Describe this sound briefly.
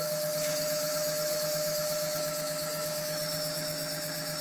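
Lathe spinning a wooden workpiece while a cutting tool peels chips off it: a steady whine with a loud cutting hiss.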